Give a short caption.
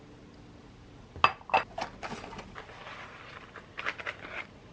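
Light clinks of a glass candle lid and the rustle of a box of wooden matches being handled.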